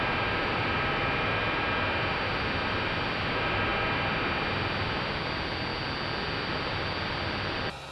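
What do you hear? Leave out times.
Radio-controlled scale Westland Lynx model helicopter in flight: a steady rotor and drive drone.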